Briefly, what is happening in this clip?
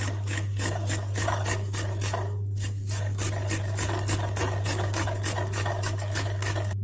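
A cucumber is grated on a stainless steel box grater.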